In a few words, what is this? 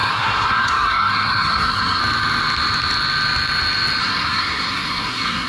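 hum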